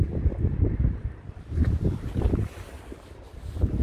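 Wind buffeting the microphone in uneven gusts: a low rumble that eases off after about halfway and swells again near the end.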